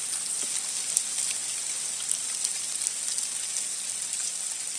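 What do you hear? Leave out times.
A steady, crackling hiss of water, slowly fading out.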